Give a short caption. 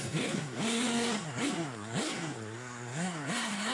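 Traxxas T-Maxx 3.3 nitro RC monster truck's small two-stroke glow engine revving up and down over and over as the truck is driven hard, its high-pitched whine rising and falling constantly.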